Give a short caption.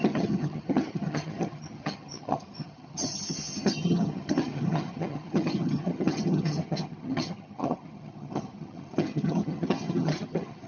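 12-car EMU electric suburban train rolling past over rail joints and track points, its wheels clattering and clicking in recurring bursts.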